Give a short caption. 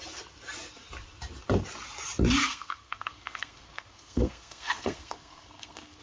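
Footsteps in heavy sandals on a hard floor.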